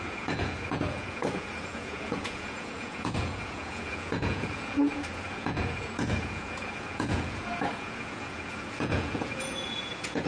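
A large butcher's knife chopping through goat meat and bone onto a thick wooden chopping block. The sharp knocks come at an uneven pace, roughly one or two a second, and the loudest falls about halfway through.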